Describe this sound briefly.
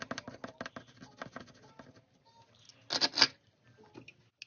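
A scratch-off card scraped with a pen-style scratcher tool: a quick run of small scratching strokes.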